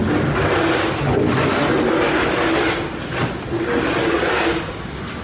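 Soaked cattle feed being stirred and scooped by hand in a large metal vessel: a run of wet swishing and sloshing noises, with one knock about a second in.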